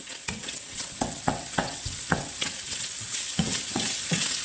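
Diced potatoes and fried minced meat sizzling in a frying pan while a wooden spatula stirs them, a steady high sizzle with repeated scraping strokes about two to three a second.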